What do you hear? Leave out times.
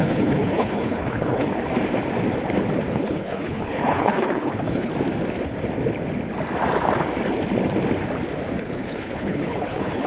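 Small sea waves washing and splashing over shoreline rocks.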